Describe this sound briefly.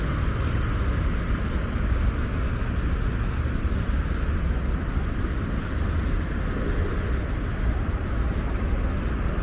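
Steady city traffic noise from a wide multi-lane road, a continuous hum heavy in the low end.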